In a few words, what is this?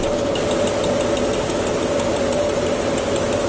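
hum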